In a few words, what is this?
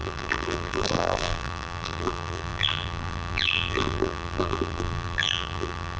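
budgerigar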